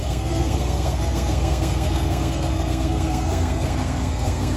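An engine idling steadily, deep and loud.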